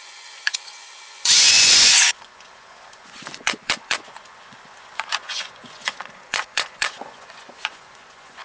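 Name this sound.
brad nailer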